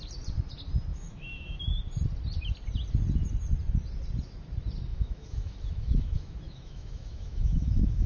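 Wind buffeting the microphone in uneven gusts, stronger for the last couple of seconds, with small birds chirping in short high calls.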